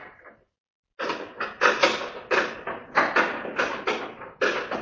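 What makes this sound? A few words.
steel drum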